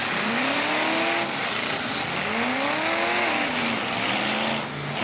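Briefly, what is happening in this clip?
Several figure-8 race cars' engines revving up and down on a dirt track, their pitch rising and falling over and over as they accelerate and back off, over a steady noisy hiss.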